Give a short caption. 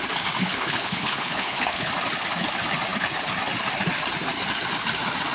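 Water gushing from a hose pipe and splashing into a shallow muddy pool as it fills, a steady, even rush of falling water.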